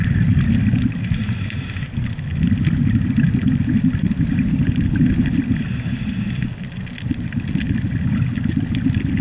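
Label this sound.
scuba regulator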